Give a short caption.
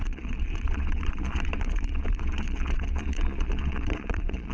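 Wind buffeting and rumbling on the microphone of a camera moving fast along a dirt trail, with constant small rattles and knocks from the rough ride.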